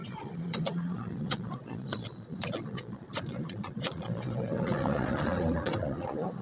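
Shovel blades scraping and clinking in gravelly, rocky soil as a trench is dug by hand, with many sharp separate clicks, over the steady hum of a running engine.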